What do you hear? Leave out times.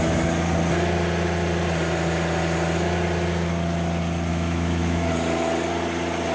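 John Deere sub-compact tractor's three-cylinder diesel engine, just started, running steadily at high speed for a hydraulic pressure reading at wide-open throttle.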